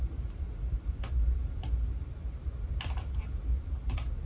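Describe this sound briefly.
Keys on a Logitech keyboard pressed one at a time: six faint, separate clicks at uneven gaps, over a low steady hum.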